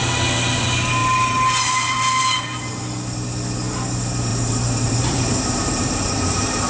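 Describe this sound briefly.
DoAll vertical bandsaw cutting through a thick aluminium plate, a steady running hum with a high whine from the blade in the cut.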